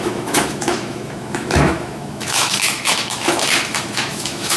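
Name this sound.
plastic wrap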